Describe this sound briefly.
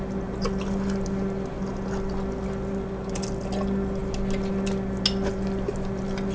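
Home-canned chicken being scraped out of a glass quart jar with a spatula and dropping into a pot of pasta and peas.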